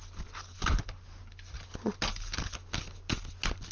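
Oracle cards being shuffled by hand: an irregular run of sharp card snaps and slaps, the loudest about a second in.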